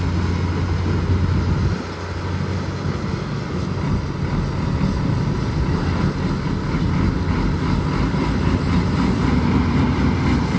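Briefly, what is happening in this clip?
Heavy diesel truck engine running steadily.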